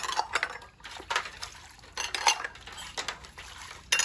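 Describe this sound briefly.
Irregular clinking and clattering of dishes and metal utensils, with some splashing water.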